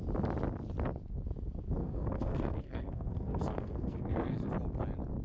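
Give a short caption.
Wind buffeting the camera microphone: a loud, steady low rumble broken by irregular gusts.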